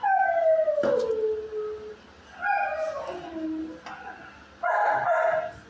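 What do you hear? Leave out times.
A dog howling: two long calls that slide down in pitch.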